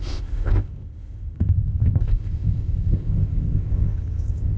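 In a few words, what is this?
pickup truck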